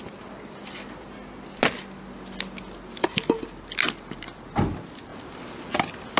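Hatchet splitting firewood on a hard cherry-wood chopping block: one sharp chop about one and a half seconds in, then lighter knocks and clatter as the split pieces are handled and set down.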